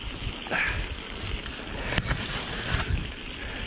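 Wind buffeting the microphone over a rough, rumbling noise, with irregular low thumps.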